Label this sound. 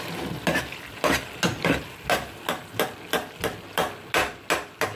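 spatula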